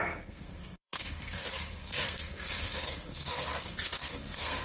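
Dried popcorn kernels stirred with a spoon in a pan of oil, rattling and scraping in repeated strokes about twice a second.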